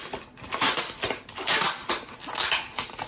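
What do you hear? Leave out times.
Brown paper mailer and cardboard box being handled as a parcel is unpacked.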